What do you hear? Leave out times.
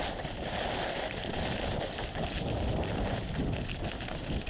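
Wind buffeting an action camera's microphone while skiing downhill, mixed with the scrape and crackle of skis carving over packed snow, in uneven surges.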